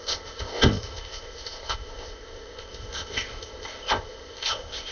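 Knife cutting and scraping through a deer front shoulder on a plastic cutting board, with meat shifted and pressed on the board: scattered short scrapes and knocks, the loudest a thud about a second in.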